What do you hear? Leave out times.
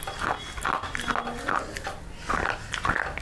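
Close-up mouth sounds of a person chewing pieces of a baked clay pot: a run of sharp, irregular crunches.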